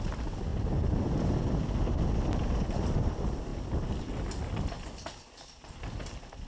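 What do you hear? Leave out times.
Wind buffeting the camera microphone and tyres rumbling over a dirt trail as a mountain bike rides fast downhill, with scattered clicks and rattles from the bike.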